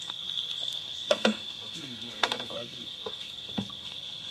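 Crickets keeping up a steady high-pitched trill, with a few sharp clicks and a faint voice in the middle.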